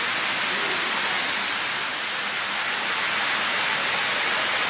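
A steady, even hiss, strongest in the high range, unchanging throughout.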